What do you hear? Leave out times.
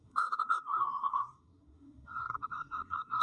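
Zebra dove (perkutut) singing.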